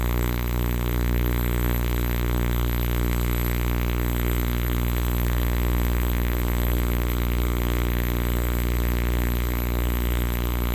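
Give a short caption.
Steady electrical hum and hiss with many evenly spaced tones, unchanging and unrelated to the play.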